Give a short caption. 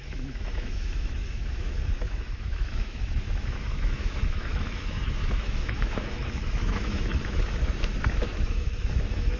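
Mountain bike riding fast down rocky dirt singletrack: wind buffeting the microphone as a steady low rumble, with tyre noise and the bike clattering over rocks in scattered knocks.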